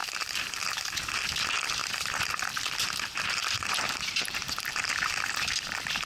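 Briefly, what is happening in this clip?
Steady hiss of wind-blown snow pattering on hikers' jackets and packs, with a constant scatter of small ticks from footsteps and trekking poles on a rocky trail.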